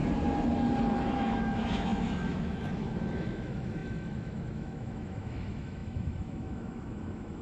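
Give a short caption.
Twin-engine jet airliner climbing out after takeoff, its engines at takeoff thrust. The engine noise has a whining tone that slowly falls in pitch.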